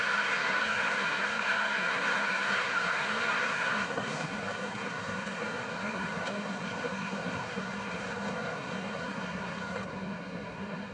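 Steady rushing noise of an electric kettle heating water, dropping slightly about four seconds in, with a few faint clicks.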